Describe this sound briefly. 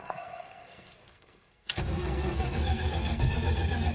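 Plymouth Valiant's carbureted engine cold-starting near freezing, after its throttle is pumped to prime it.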